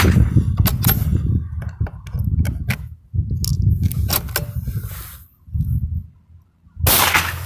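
Metallic clicking and rattling as the bolt of a Ruger American Rimfire .22 LR bolt-action rifle is worked and a round is loaded by hand through a single-shot tray. A loud, sharp burst of noise comes about seven seconds in.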